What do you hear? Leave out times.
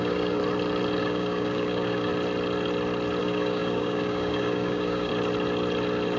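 Steady machine hum made of several fixed tones, unchanging throughout.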